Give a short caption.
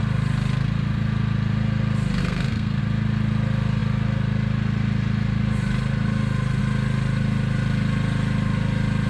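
AGT QH12R mini excavator's small engine running steadily under operation, with a few brief, sharper noises over it.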